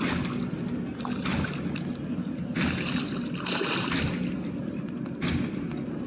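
A hooked fish splashing and thrashing at the surface beside the bank as it is brought to the landing net, in short repeated splashes, the loudest about three and a half seconds in.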